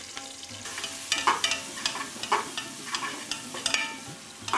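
Sliced onions sizzling in hot oil in a pressure cooker, with a metal slotted spoon scraping and clinking against the pot as they are stirred in repeated strokes.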